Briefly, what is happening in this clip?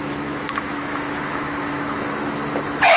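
A short screech and a bang.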